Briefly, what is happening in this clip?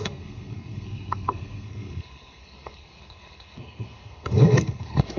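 Rusty iron fittings and screws being worked off an old wooden grain-scale beam by hand: scattered knocks, clicks and scrapes of metal on wood, in two busy spells.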